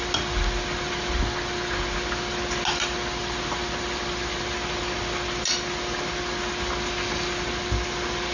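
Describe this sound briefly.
Scattered clinks and light knocks of a utensil against a metal pot and a ceramic plate as sauced chicken wings are lifted out and set down.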